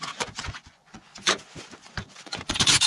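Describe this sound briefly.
Irregular clattering, scraping and knocking of tools and metal and plastic parts on a workbench as a Stihl FS55 two-stroke string trimmer is taken apart, in uneven runs with short pauses.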